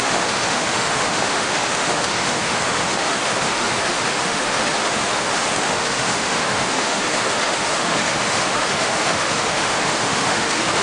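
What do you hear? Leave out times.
Steady rain falling, a dense even hiss of drops.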